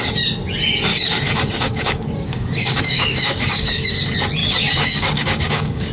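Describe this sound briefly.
A carrot being grated on a small hand-held metal grater: runs of quick rasping strokes with short pauses between them. Birds chirp in the background.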